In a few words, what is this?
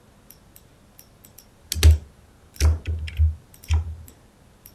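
computer mouse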